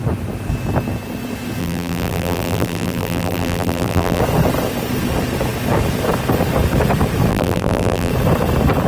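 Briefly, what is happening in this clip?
Yanmar EX26Z boat's engine running hard under way on a sea trial, with the rush of the wake and wind.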